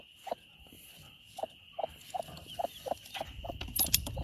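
Broody Barred Rock hen clucking in short low notes, about two or three a second, with faint high peeps over a steady high whine. Near the end there are a few sharp knocks and a low rumble as a dog comes up close.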